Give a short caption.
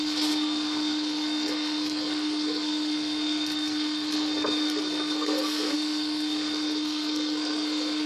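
A steady electrical buzz holding one low pitch, which the people present place in a panel. A fainter high whine and hiss run under it, with a few light knocks.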